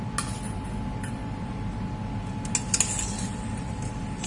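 Slotted steel spoon clinking against a stainless steel pot while fried bread gulab jamun are mixed into sugar syrup: a handful of light, sharp metallic clicks, the loudest two close together about three seconds in, over a steady faint hum.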